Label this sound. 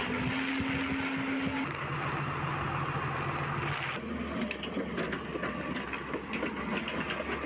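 excavator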